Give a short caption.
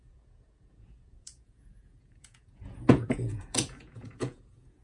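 Scattered plastic clicks and knocks from a Sea & Sea YS-D2 underwater strobe's battery cap being twisted on and off and AA batteries handled.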